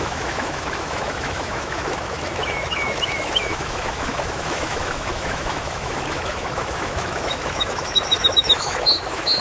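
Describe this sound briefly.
A steady rush of water with groups of short, high bird chirps.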